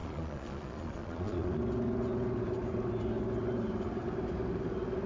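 An engine running, with a steady pitched hum that comes in about one and a half seconds in and holds.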